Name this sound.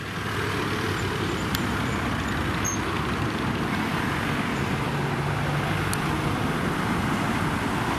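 road traffic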